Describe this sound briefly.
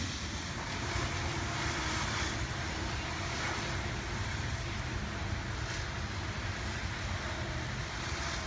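Double-stack intermodal container cars of a freight train rolling past at close range: a steady, loud rumble of steel wheels on the rails, with a few faint clicks.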